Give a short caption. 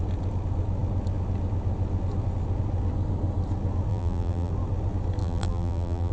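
Steady low motor hum, like a vehicle engine running.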